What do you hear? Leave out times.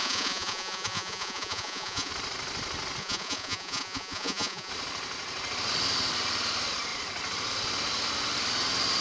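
A vehicle's engine running at low speed through town.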